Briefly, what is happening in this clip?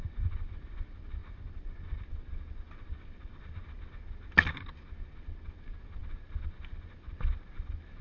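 Mountain bike rolling fast over a dirt singletrack, recorded by a camera on the moving bike or rider: a steady rumble of wind on the microphone and the bike jolting over the trail.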